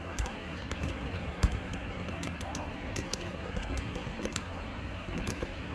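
Computer keyboard typing: irregular clicks of keys pressed in quick runs, over a steady low hum.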